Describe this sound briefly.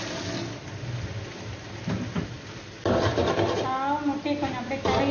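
Yellow noodles stir-fried in a wok: steady sizzling while a spatula scrapes, knocks and clatters against the pan again and again, with an egg just cracked into the frying noodles.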